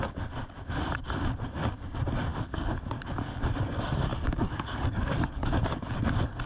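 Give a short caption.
Footsteps swishing through tall dry grass, with stems brushing against legs and a body-worn camera. Under it is a steady low rumble of movement on the microphone.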